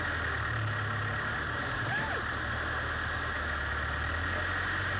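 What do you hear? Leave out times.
Land Rover engine running at low revs as it crawls off-road, heard from inside the cab under a loud steady rushing noise. The engine note shifts a few times as the revs change.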